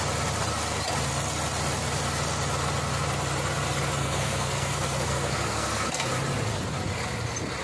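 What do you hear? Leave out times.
Mahindra Arjun Ultra 555 tractor's diesel engine running hard under load as the tractor tries to drive out of deep paddy-field mud where it is stuck.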